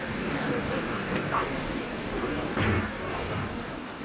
Den Haag, Nederlands - Den Haag station
Den Haag station. One person playing the station piano.